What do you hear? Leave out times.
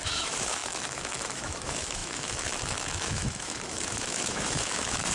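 Mallard ducks on a pond: a steady noisy wash of splashing and wing flapping, with a few short bird calls.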